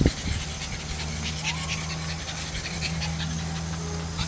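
A pug panting in quick, irregular breaths, with one brief thump about half a second in and a steady low hum underneath from then on.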